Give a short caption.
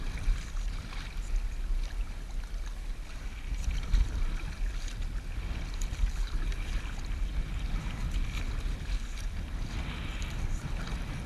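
Wind buffeting the camera microphone in a steady low rumble, with water splashing and lapping against the kayak and paddle as an inflatable kayak is paddled across choppy water.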